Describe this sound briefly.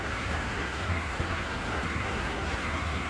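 Steady downpour of rain falling onto flooded ground.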